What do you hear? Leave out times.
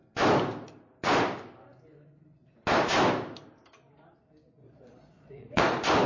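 Handgun shots in an indoor shooting range.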